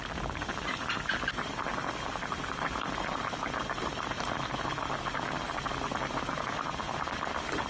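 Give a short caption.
Coconut milk boiling in a pot with fish: a steady bubbling made of many small pops and crackles.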